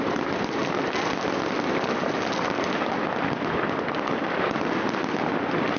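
Many fireworks and firecrackers going off at once: a steady mass of overlapping bangs and crackles with no pause.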